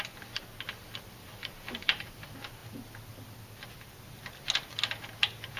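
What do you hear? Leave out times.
Light, irregular metallic clicks and taps from a rocker arm being worked into place against the valve stem and solid lifter (lash adjuster) under the camshaft of a Chrysler 4.7 V8 cylinder head.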